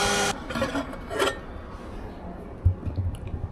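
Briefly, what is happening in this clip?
Automatic coffee machine dispensing a drink into a porcelain cup.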